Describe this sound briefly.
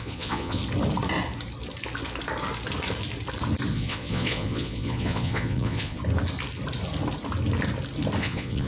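Wooden spoon stirring and mashing soft, wet rice in a stone-coated cooking pot: irregular wet sloshing with small knocks of the spoon against the pot.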